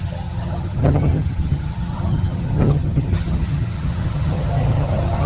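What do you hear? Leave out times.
Road noise heard from inside a moving vehicle: a steady low rumble.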